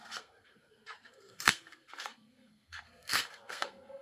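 Scissors cutting around the rim of a thermocol (polystyrene foam) plate. There are several sharp snips at uneven spacing: a loud one at the start, another a little under two seconds in and another about three and a half seconds in, with softer snips between them.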